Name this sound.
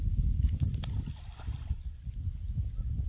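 plastic sack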